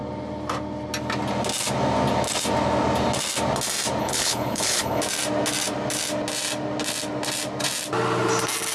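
MIG welder arc crackling in a rapid series of short bursts, about three a second, as steel is stitch-welded, then a steadier run of the arc near the end.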